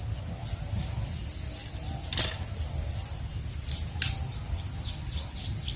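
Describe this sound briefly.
Open-air ambience: a low, uneven rumble under a steady high-pitched whine.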